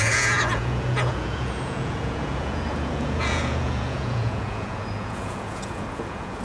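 Crows cawing: four short, harsh caws in the first half, the last about three and a half seconds in.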